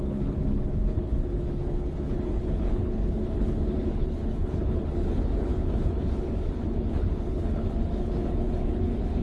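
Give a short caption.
Heard from inside a car driving on wet roads: a steady rumble of the engine and tyres.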